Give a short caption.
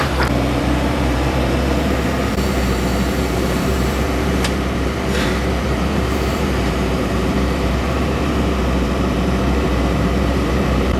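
Atlas 1505 M wheeled excavator's diesel engine running steadily under load.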